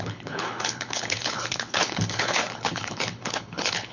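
Metallic foil blind-bag wrapper crinkling as it is handled and opened: a quick, irregular run of sharp crackles.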